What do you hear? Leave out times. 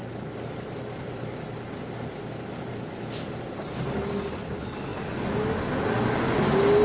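Nissan Diesel P-U33L city bus's diesel engine pulling away and accelerating through the gears, with the rattling note typical of this model.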